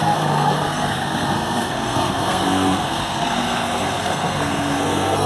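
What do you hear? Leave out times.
Mini buggy's small engine running as it drives along a street.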